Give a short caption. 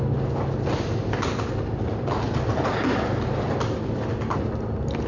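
Soft, irregular small clicks and taps at a table.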